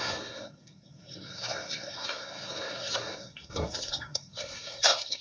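Sea water lapping and splashing against the hull of a small outrigger boat, over a faint steady hum, with a few sharp knocks near the end.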